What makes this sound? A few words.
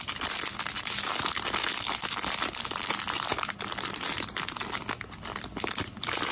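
plastic bag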